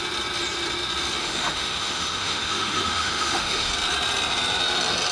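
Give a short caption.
1914 Ford Model T's trembler ignition coils buzzing steadily. The buzz starts abruptly as the ignition switch is turned on and grows gradually louder.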